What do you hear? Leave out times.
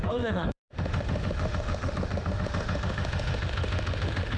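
Fishing boat's engine running steadily under men's voices.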